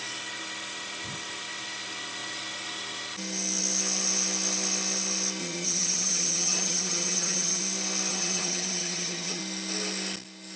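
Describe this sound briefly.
Wood lathe motor running steadily while a narrow turning chisel scrapes and cuts the spinning wood in short repeated passes.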